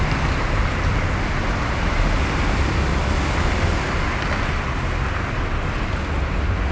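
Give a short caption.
Steady road traffic noise: a continuous rumble and hiss of passing cars and buses.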